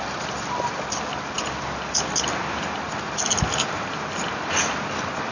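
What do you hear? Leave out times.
Velcro straps and a fabric bicycle bag being handled while the bag is strapped to a scooter stem: short, irregular scratchy rustles and rips.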